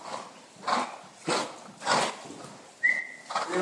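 A horse cantering on sand footing, its strides coming as short sounds about every two-thirds of a second. A brief high tone comes about three seconds in, and a voice is heard near the end.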